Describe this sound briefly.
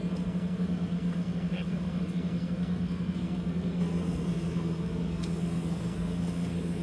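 Several sports-car engines running as cars pull away one after another.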